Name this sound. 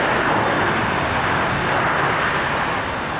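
jet engine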